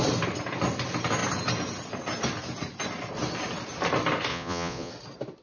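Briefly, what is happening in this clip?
A mound of chrome sockets and wrenches being poured from a cardboard box onto a workbench: a long, dense clatter of steel on steel.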